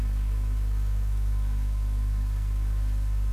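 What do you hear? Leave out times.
Steady low electrical mains hum with a faint hiss underneath, unchanging throughout.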